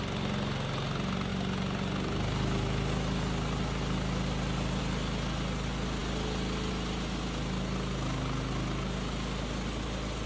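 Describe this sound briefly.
Woodland Mills HM126 bandsaw mill's gas engine running steadily as the blade cuts through an ash log.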